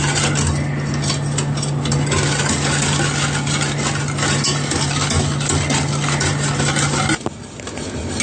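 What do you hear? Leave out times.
Wire whisk beating a runny cocoa glaze in a stainless steel saucepan.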